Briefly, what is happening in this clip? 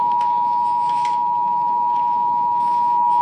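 Emergency Alert System tones through a TV speaker.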